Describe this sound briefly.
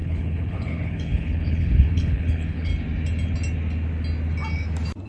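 Wind rumbling on the microphone, with faint clinking of distant cowbells.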